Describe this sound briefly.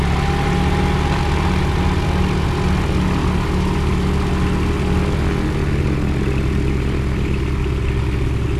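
Piston engine of a small single-engine light aircraft running steadily at idle, a low, even engine note that holds level throughout.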